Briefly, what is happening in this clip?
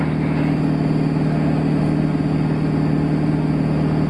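Steady cabin noise inside a Boeing 787-8 Dreamliner while taxiing: engine hum and cabin air, with two steady low droning tones.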